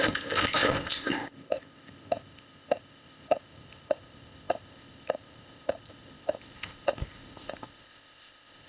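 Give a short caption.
Meltwater dripping from icicles on a rock face: scattered drops ticking.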